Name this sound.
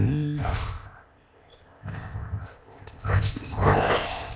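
dog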